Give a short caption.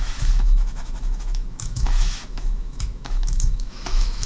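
Scattered clicks and short scratchy strokes from computer input gear, keyboard keys and a stylus on a graphics tablet, over a steady low mains hum.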